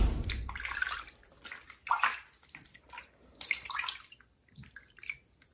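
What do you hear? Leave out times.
Bathwater splashing and dripping in a sink as a small kitten is held and washed by hand, in uneven bursts.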